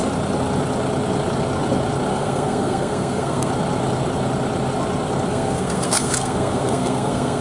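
Diesel city bus engine running steadily at a bus stop, a low even drone with a steady hum. About six seconds in there is a short, sharp high hiss.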